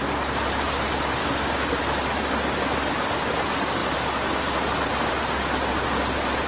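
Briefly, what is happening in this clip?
Steady rush of stream water cascading over rocks.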